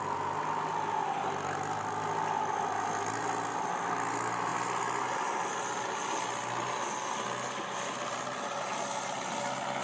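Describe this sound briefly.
Kubota M6240SUH tractor's turbo-diesel engine running through an aftermarket exhaust, its speed rising and falling several times. A turbo whistle rises and falls with it.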